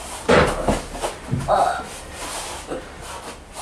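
Children shifting on a judo mat, with one sharp thump about half a second in, a few faint knocks after it and a brief child's voice.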